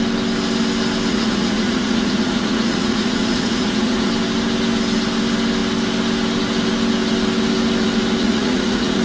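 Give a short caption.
Metal lathe running at a steady speed, its motor and gear train giving a constant hum.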